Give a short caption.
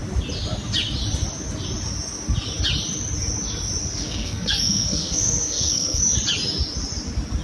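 Baby bird chirping.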